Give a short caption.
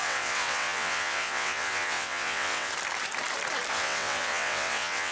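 Studio audience applauding steadily.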